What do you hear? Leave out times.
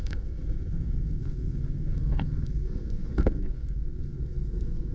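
Muffled low rumble of water heard by a GoPro held underwater inside its waterproof housing, with scattered sharp clicks and knocks.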